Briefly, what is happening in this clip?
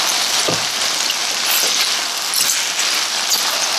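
Sliced onion, sweet peppers and tomatoes sizzling in hot olive oil over high heat, with a steady hiss. A wooden spoon stirring them gives occasional knocks and scrapes against the enamelled pan.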